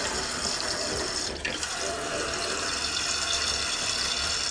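Water rushing steadily from a newly installed toilet fill valve into the tank of a Toto one-piece toilet as it refills, with a brief click about one and a half seconds in.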